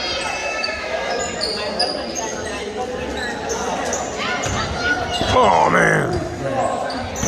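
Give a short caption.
A basketball bouncing repeatedly on a hardwood gym floor as it is dribbled, echoing in a large hall, under voices from players and the sideline.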